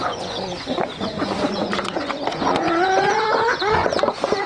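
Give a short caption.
Chickens clucking and calling throughout.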